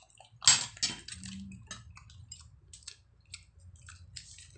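Mukbang eating sounds: one loud, brief noise as a spoonful goes into the mouth a little under a second in, then scattered small clicks of cutlery on a plate, chewing, and fingers working a shrimp shell.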